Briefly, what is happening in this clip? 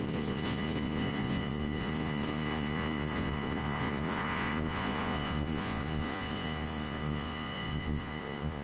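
Dutch level-crossing warning bells ringing in a fast, steady rhythm while a DB diesel locomotive passes slowly over the crossing.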